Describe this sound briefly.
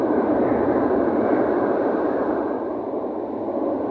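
Wind rushing over the microphone on a cruise ship's open deck above the sea.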